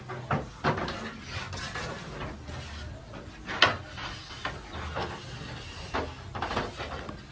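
Metal baking trays being slid and knocked along the racks of a brick oven with a long metal hook: irregular scraping and clanks of metal on metal, the sharpest about three and a half seconds in.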